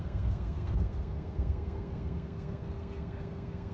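Cabin noise inside a moving Gillig Low Floor Plus CNG city bus: a steady low rumble from its natural-gas engine and the road, with a thin steady whine above it.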